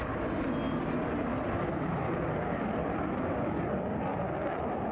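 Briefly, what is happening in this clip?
Turkish Air Force F-16 fighter's F110 turbofan, loud and continuous jet noise as it flies an aerobatic display.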